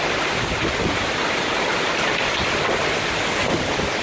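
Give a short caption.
Heavy hailstorm: a steady rushing hiss of hail and rain driven almost horizontally by strong wind, with scattered sharp ticks of individual hailstones striking nearby surfaces.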